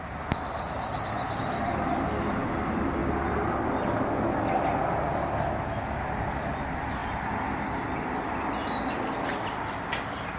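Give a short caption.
Countryside ambience: a high insect chorus chirring in long stretches, breaking off and starting again several times, over a steady haze of background noise.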